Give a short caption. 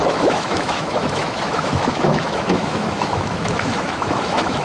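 Water lapping and slapping against a boat's hull, with a steady wash of wind and water noise and small scattered splashes.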